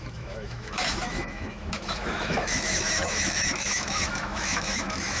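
Fishing reel on a bent trolling rod with a fish on, running with a steady mechanical whir that starts sharply about half a second in and holds a fixed high tone.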